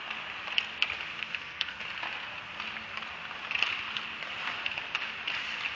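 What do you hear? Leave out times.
Ice hockey rink sound: a steady hiss of skate blades on the ice, with scattered sharp clacks of sticks and puck.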